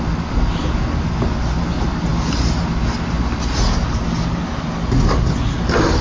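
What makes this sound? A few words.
wooden puzzle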